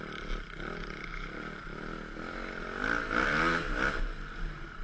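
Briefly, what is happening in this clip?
Yamaha YZ250F dirt bike's single-cylinder four-stroke engine running hard under the rider, revs rising and falling through the gears.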